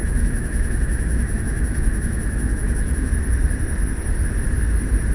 關渡里, Beitou District - Environmental sounds
Frogs sound, Traffic Sound, Environmental Noise, Bicycle Sound, Pedestrians walking and running through people
Binaural recordings
Sony PCM D100+ Soundman OKM II SoundMap20140318-5)
18 March 2014, 20:04